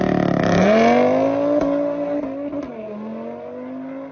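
Straight-piped Audi RS3's five-cylinder engine accelerating away through the gears, its pitch climbing, dropping at a gear change about three seconds in, then climbing again, and growing fainter as the car pulls away.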